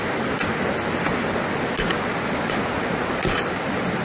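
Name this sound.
tool strikes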